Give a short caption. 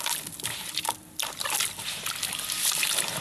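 Sand-cement chunks being crumbled and crushed by hand in a basin of water: sloshing and dripping water mixed with many small, sharp crunching crackles.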